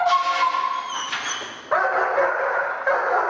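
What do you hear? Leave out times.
German Shepherd barking repeatedly and hard at a person it has found and cornered: a protection dog's bark-and-hold alert.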